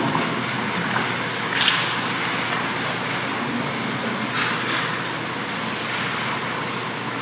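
Steady background hiss and room noise in a pause between a man's spoken phrases, with two faint brief soft sounds about two and five seconds in.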